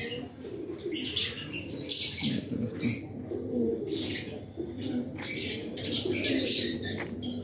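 Lovebird chick making repeated short raspy begging calls while it is hand-fed from a syringe, with pigeons cooing in the background.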